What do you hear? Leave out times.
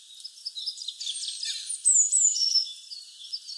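Birds chirping and singing.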